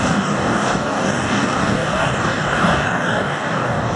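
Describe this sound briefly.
Boeing 737 twin jet engines running at high power in reverse thrust just after touchdown on a wet runway.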